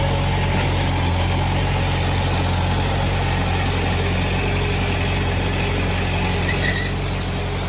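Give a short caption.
Small crawler bulldozer's diesel engine running steadily while it pushes soil.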